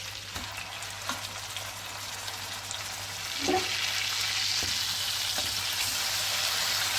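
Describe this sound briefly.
Vanjaram (seer fish) steaks sizzling in shallow oil on a dosa griddle.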